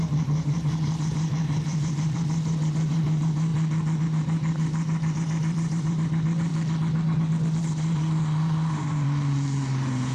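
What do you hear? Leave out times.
Diesel engine of a modified Super Sport class pulling tractor running flat out while dragging a weight-transfer sled.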